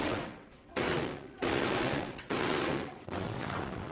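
Several bursts of automatic gunfire, each under a second long and starting sharply, one after another.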